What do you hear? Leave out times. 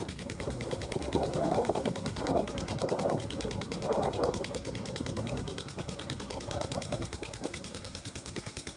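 A tubewell pump engine runs steadily with a fast, even thudding beat, over water gushing from the outlet pipe into the tank.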